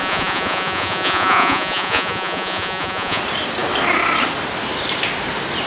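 Stray cat making two short, soft calls about two and a half seconds apart, over a steady background hiss, with a sharp click about two seconds in.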